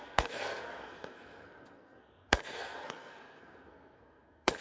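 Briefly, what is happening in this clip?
Consumer aerial fireworks launched from the ground, firing shell after shell.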